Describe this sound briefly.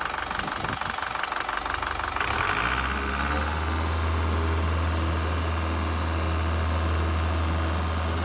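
Komatsu FD20-11 forklift's diesel engine idling with a steady clatter.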